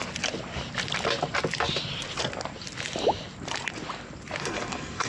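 Footsteps wading through shallow water and wet mud: irregular sloshing splashes and squelches.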